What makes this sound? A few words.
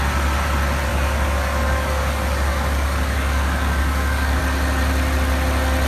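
car engine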